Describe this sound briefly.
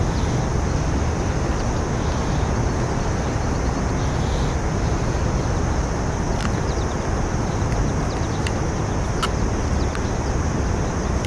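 Steady outdoor ambience: insects chirring continuously over a low rumble of distant traffic.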